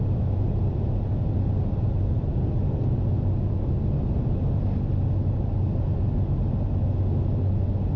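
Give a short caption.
Car cruising at a steady highway speed, heard inside the cabin: a constant low drone of engine and road noise.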